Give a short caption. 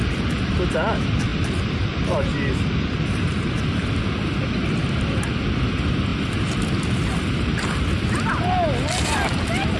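Steady low rushing outdoor noise.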